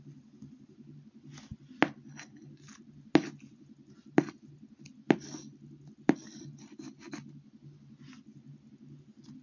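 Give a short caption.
Hands working a lump of butter slime on a cardboard box lid.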